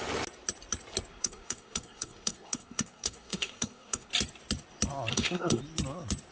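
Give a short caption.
Metal tent pegs being hammered into gravel.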